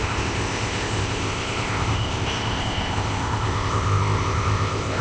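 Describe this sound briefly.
Fishing boat's engine running with a steady, loud low drone.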